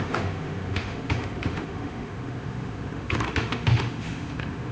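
Computer keyboard keystrokes: a few scattered key presses, then a quick run of several keys about three and a half seconds in.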